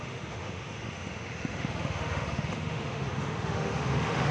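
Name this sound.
traffic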